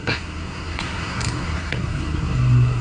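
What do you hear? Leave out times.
Low steady background rumble with several sharp clicks or taps.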